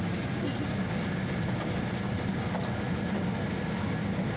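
Steady engine and road rumble of a moving vehicle, heard from inside the cabin.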